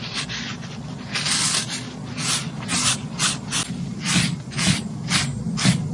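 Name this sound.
paper towel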